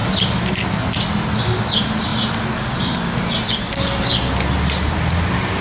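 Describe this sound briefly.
Small birds chirping in short, repeated calls over a steady low hum, with a few sharp clicks here and there.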